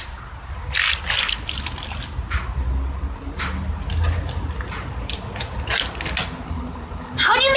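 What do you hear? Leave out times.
Water in a paddling pool splashing and dripping in short, scattered bursts over a faint low rumble.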